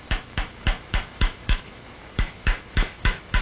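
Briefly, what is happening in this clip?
Mallet striking a round gouge as it roughs out a rifle's barrel channel in a curly maple stock.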